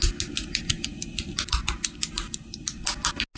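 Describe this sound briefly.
Small plastic model-kit parts clicking and snapping together under the fingers.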